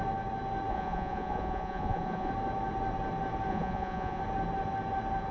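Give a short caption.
Helicopter running, heard from inside the cockpit: a steady loud rumble of rotor and engine with a high whine.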